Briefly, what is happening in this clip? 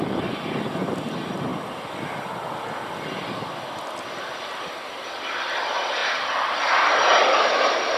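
Business jet's twin rear-mounted turbofan engines at takeoff power during the takeoff roll.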